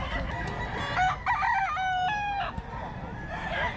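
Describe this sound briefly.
Gamecocks crowing.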